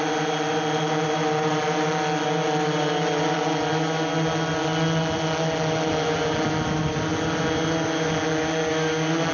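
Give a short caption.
DJI S1000+ eight-rotor drone hovering close by: a steady, many-toned propeller buzz.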